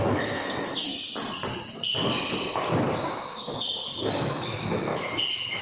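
Badminton rally: several sharp racket strikes on the shuttlecock, mixed with short high squeaks of court shoes on the wooden floor.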